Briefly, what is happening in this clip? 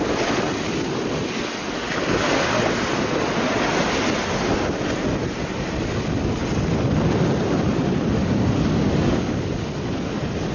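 Wind buffeting the microphone over the rush of choppy sea and breaking waves.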